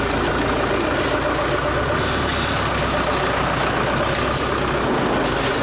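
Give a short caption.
Farm tractor's diesel engine running steadily at an even speed, without revving.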